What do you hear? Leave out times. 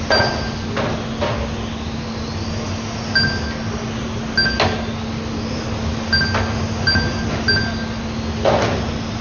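1/12-scale GT12 electric RC cars racing, their motors whining up and down as they pass. Short beeps come in quick groups throughout, typical of a lap-counting system as cars cross the timing line, over a steady low hum with a few sharp knocks.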